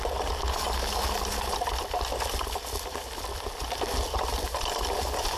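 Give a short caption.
Mountain bike ridden over a forest trail covered in dry leaves and twigs: continuous tyre crunching with many small knocks and rattles from the bike on the rough ground, over a steady low rumble.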